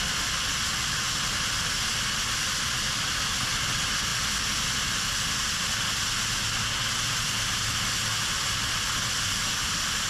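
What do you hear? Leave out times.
Steam locomotive No. 148 venting steam at track level, a loud, steady hiss that neither rises nor falls. No exhaust beats are heard, so the engine is standing still.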